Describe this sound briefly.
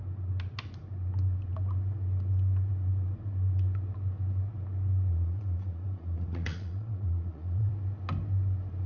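Wooden spoon stirring and scraping a thick flour-and-oil mixture in a metal saucepan.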